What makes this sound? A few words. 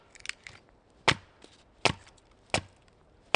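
hatchet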